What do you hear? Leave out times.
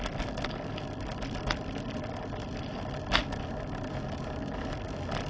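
Road bike riding over brick and asphalt streets, heard from a camera on the handlebars: steady tyre and wind noise with frequent sharp clicks and rattles from bumps in the paving.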